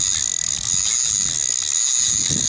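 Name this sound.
fishing reel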